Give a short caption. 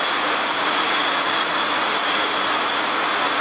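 Bottle-loading conveyor of a glass-bottle sterilizer line running, carrying rows of glass vials: a steady machine noise with a constant low hum and high whine.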